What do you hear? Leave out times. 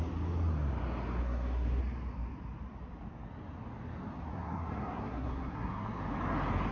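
Street traffic: two cars pass one after the other, each swelling up and fading away.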